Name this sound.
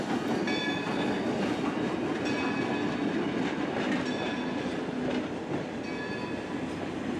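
steam locomotive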